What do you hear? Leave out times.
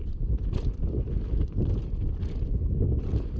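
Mountain bike riding fast down a rough dirt trail: a constant low rumble of wind buffeting the microphone and tyres on the ground, broken by frequent knocks and rattles from the bike over bumps.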